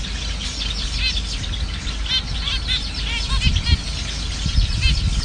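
Several caged zebra finches calling: short, repeated calls from a number of birds, overlapping and coming in irregular quick runs.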